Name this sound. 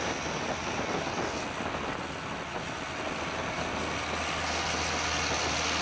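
tractor engine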